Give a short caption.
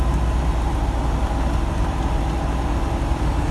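Steady low engine and road rumble heard from inside a truck cab driving a rough, patched road.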